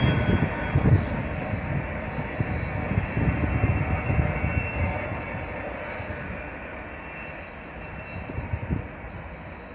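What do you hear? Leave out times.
Rear cars of a freight train, open-top hopper cars, rolling away along the track: a steady wheel-and-rail rumble that fades as the train recedes.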